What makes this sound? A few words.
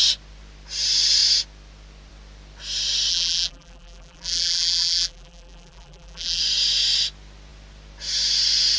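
owl chick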